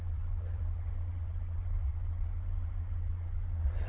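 Steady low hum with no other sound.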